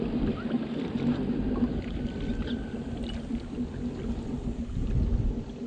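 Kayak underway on the water: a steady low hum from its drive over a rough low rumble of water and wind.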